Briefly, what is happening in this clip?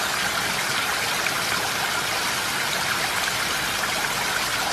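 Water gushing steadily from a hand-pump spout, splashing onto a pot and a concrete slab.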